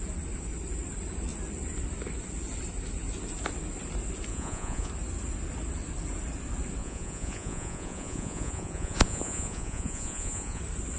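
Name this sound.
insects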